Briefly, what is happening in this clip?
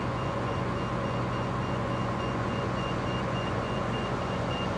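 Keestrack B4 mobile jaw crusher being started for a jaw reset: a run of quick high warning beeps as the key is turned.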